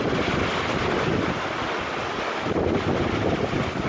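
Heavy thunderstorm rain pouring down, with wind gusting over the microphone; a stronger gust swells up about three seconds in.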